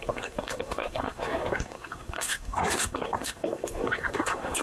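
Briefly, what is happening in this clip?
Close-miked eating sounds of a person biting and chewing cream desserts: wet mouth smacks and many quick, uneven crisp clicks.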